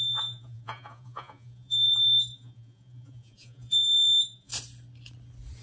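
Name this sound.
fire alarm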